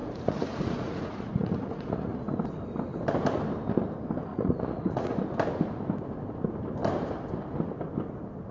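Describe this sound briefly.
Many fireworks going off at once.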